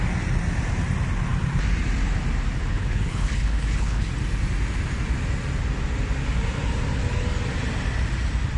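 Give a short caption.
Road traffic rumble.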